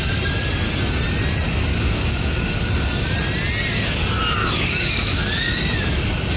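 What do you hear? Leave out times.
Tiny whoop FPV drone's motors and propellers whining in flight, the pitch rising and falling with the throttle, over a steady low rumble.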